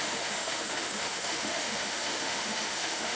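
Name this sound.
stationary engine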